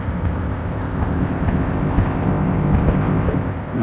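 Low, steady road and engine noise of a Volkswagen car being driven, heard inside its cabin; it grows a little louder through the first three seconds and eases near the end.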